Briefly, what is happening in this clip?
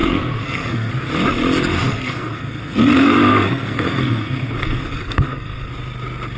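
Motocross bikes revving hard on the track.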